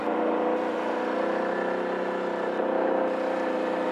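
ATV engine running steadily, holding an even pitch while riding along.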